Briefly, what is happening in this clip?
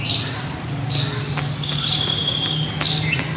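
Birds chirping and insects calling.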